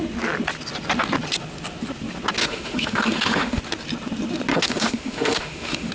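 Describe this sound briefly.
Scattered light clicks and knocks of 3D-printed plastic parts being handled and fitted together, with cables shifting against them.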